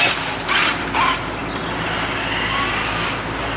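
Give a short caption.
Traxxas TRX-4 Bronco RC rock crawler driving, its electric motor and gears giving a steady whine.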